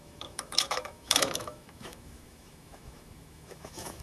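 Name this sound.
rifle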